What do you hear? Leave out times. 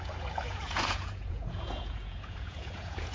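Water splashing and sloshing as a person wades waist-deep and handles a fishing net through water hyacinth.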